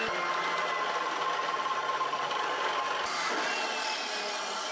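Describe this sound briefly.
Ken abrasive cut-off saw (chop saw) running, its disc grinding through steel plate with a loud, harsh noise; the motor's pitch falls a few times as the disc is pushed into the cut.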